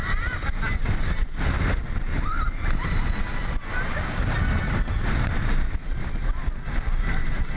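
Steel roller coaster train running at speed on its track, with a heavy wind rush on the onboard microphone and a low rumble from the wheels. Riders' short screams and shouts come through now and then.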